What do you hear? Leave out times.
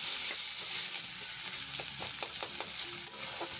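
Chopped carrot, onion, garlic and ginger sizzling steadily in hot vegetable oil in a steel wok, stirred with a spatula.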